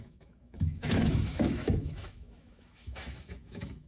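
Sliding window in a lightweight aluminium frame pushed along its track: a scraping slide with knocks about half a second in, then quieter sliding near the end.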